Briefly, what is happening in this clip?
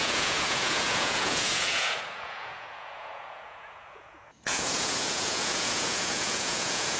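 Solid-fuel-type rocket motor static test firing.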